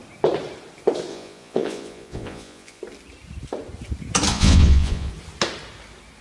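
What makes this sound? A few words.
footsteps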